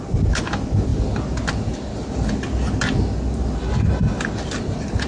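Handling noise from a Panasonic IH rice cooker's plastic control panel and display circuit board being fitted into the lid housing: a handful of scattered sharp plastic clicks, with a duller pair of knocks about four seconds in.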